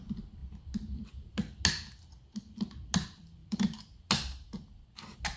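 Hand snips cutting through a thin plastic wall tile: an irregular series of crisp snipping clicks, roughly one or two a second, the loudest a little over one and a half seconds in.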